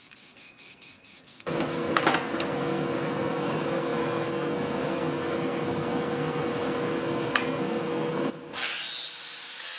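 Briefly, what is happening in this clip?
Angle grinder grinding and polishing the face of a cast-iron swage block: a steady motor whine under the rasp of the disc on metal.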